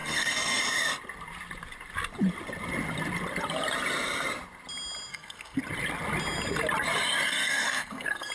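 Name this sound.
scuba bubbles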